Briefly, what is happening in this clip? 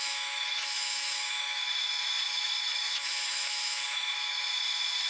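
Steady machine whine holding several fixed tones over a hiss that rises and falls, from a heavy-duty wrecker's engine and hydraulics running while it is hooked to a dump truck.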